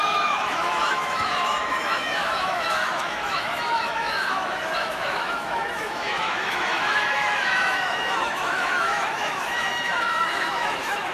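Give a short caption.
Indoor arena crowd: many voices shouting and talking at once in a steady din, with no single voice standing out.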